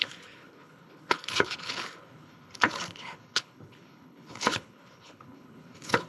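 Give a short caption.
Kitchen knife cutting salad vegetables on a wooden cutting board.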